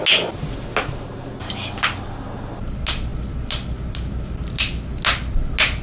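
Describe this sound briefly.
Human finger and toe joints being cracked by hand: a couple of sharp knuckle pops.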